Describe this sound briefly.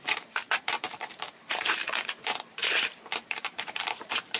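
Small plastic pots of gel polish clicking and knocking against one another as they are set down one after another into a padded kit bag: a rapid, irregular run of light clicks.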